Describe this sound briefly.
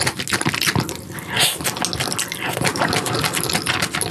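Close-miked chewing and crunching of a spicy raw-fish salad with crisp shredded vegetables: dense, continuous wet crunches with a few brief pauses between mouthfuls.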